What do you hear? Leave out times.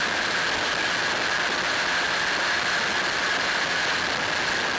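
Flexwing microlight trike in cruise flight: its engine and pusher propeller running steadily under loud wind rush.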